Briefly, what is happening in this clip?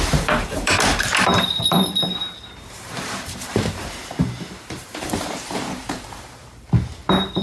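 Scattered soft thumps and handling noise.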